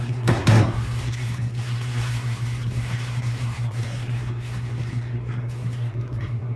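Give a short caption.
Water running from a kitchen tap into a sink or bowl, over a steady low hum.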